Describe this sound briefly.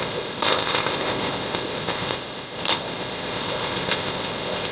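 Florist's scissors snipping berry stems.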